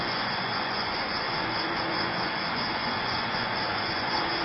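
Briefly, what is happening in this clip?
Crickets chirping steadily and faintly in a continuous high trill over a low hiss.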